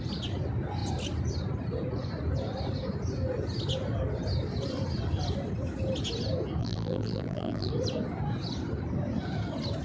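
Small birds chirping, many short high-pitched chirps a second, over the low cooing of feral rock pigeons feeding on the ground, with a steady low background rumble.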